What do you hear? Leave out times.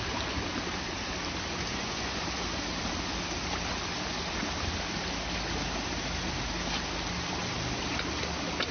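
Water running and splashing steadily into a fish pond, with a few faint ticks.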